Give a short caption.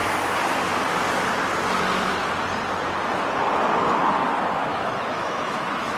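Steady road-traffic noise, with vehicles swelling past now and then.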